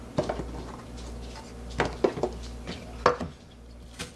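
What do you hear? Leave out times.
Kitchen knife chopping a Korean green onion into large chunks on a wooden cutting board: irregular sharp knocks of the blade through the stalk onto the board, coming in bunches.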